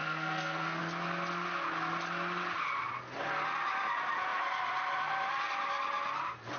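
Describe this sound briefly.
Nissan 240SX drifting, heard from inside the cabin: the tyres squeal almost without a break while the engine revs rise and fall through the slides. Several times the sound briefly drops away before the squeal and engine pick up again.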